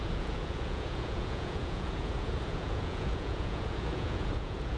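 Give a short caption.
Steady onshore wind buffeting the microphone, mixed with the wash of breaking surf.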